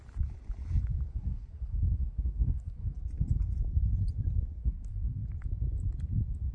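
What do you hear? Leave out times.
Horses walking on a dry dirt forest trail.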